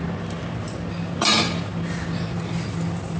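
Metal tongs clinking once against a plate about one and a half seconds in as a syrup-coated pastry is set down, over a faint steady low hum.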